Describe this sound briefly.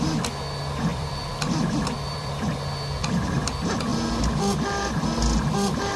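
RepRap Prusa 3D printer printing: its stepper motors sing in short, quickly changing tones and small rising-and-falling glides as the print head and extruder move, over a steady low hum. The sound is quiet.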